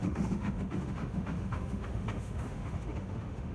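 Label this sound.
steam train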